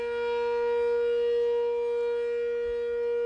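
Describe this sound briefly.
Eight-port Sentry 10V outdoor warning siren sounding for a fire siren test.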